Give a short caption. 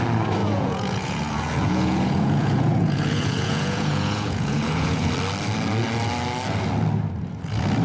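Several small-car demolition derby engines revving up and down at once, overlapping as the cars ram and shove each other, over a steady rumble of noise.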